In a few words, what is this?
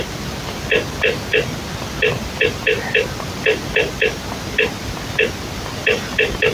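clicking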